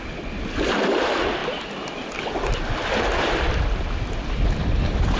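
Small waves washing up on a sandy beach, three washes about two seconds apart, with wind rumbling on the microphone.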